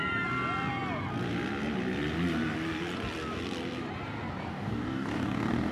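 Motocross dirt bike engines revving, their pitch rising and falling, with several overlapping near the start.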